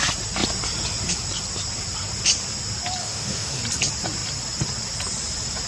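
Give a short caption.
Steady high-pitched insect chorus, with scattered light clicks and taps as macaques pick peanuts from a metal tray.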